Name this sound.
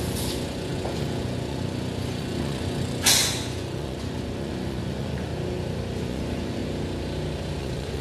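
gunshot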